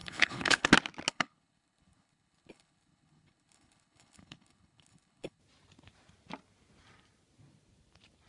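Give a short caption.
Clear plastic action-figure packaging being crinkled and torn open by hand.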